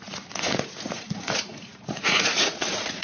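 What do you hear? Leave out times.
Plastic shrink-wrap film crinkling in irregular rustles as it is pulled off a box.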